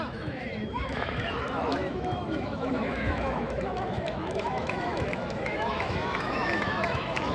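A crowd of spectators and players talking and shouting, many voices overlapping, growing a little louder toward the end.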